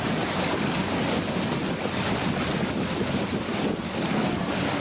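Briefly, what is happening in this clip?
Motor launch under way, its engine running with a steady low hum, with wind buffeting the microphone and water rushing past the hull.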